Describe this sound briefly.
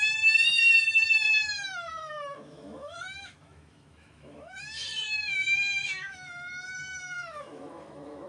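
A cat yowling.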